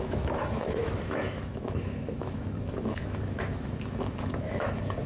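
Chewing and biting of fried chicken gizzards, with a few short sharp clicks.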